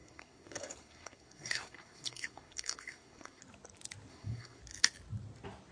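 Close-up crunching and chewing of crunchy orange cheese curls: irregular crisp crunches as bites are taken and chewed, with a few louder crunches.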